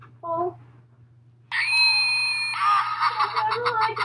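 A shrill scream about two seconds in, held for about a second, then breaking into a rapid pulsing run of cries, about six a second.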